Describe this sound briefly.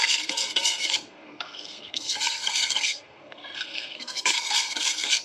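Wire whisk beating pancake batter and melted butter in a stainless steel bowl, the wires scraping and clattering against the bowl in quick strokes.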